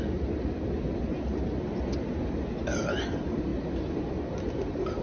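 Wind buffeting the microphone: a loud, steady low rumble, with a brief high chirp about halfway through.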